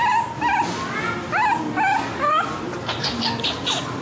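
Baby monkey squealing in a string of short, high-pitched whimpering squeaks, some gliding upward, as a hungry infant begs for its milk bottle. A quick run of clicks comes near the end.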